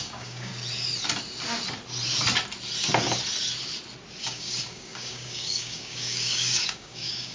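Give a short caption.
Small servo-driven robot with plastic wheels crawling over a plywood board and its wooden slats: wheels scraping and rubbing on the wood.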